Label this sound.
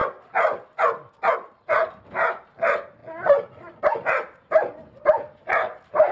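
dog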